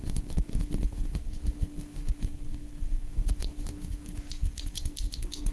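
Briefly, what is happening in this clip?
A single broken-in Novelkeys Cream mechanical keyboard switch, POM stem in a POM housing, pressed and released by hand again and again.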